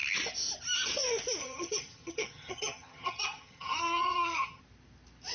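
Toddlers' short squeals and whines, then one long rising-and-falling cry about three and a half seconds in.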